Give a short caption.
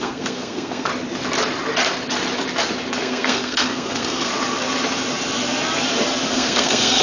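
HEFTER ES 300 envelope sealing machine humming, with scattered clicks as envelopes are loaded into the feeder.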